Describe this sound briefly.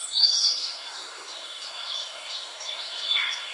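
Birds chirping and whistling in short, repeated high calls.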